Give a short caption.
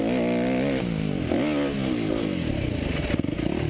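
Yamaha YZ250F four-stroke single-cylinder dirt bike engine revving up and down while being ridden.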